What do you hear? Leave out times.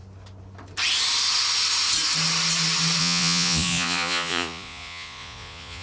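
Handheld angle grinder grinding the steel cab floor of a 1950 Chevy 3100, throwing sparks.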